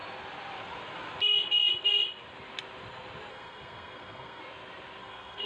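A vehicle horn tooting three times in quick succession, then once more briefly near the end, over steady background noise.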